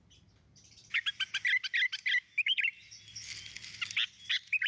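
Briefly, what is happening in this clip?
Sooty-headed bulbul (kutilang) singing vigorously and without pause: quick chattering and whistled notes.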